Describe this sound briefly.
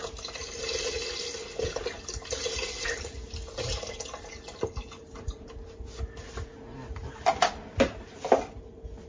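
Stock poured from a carton into an Instant Pot's stainless inner pot.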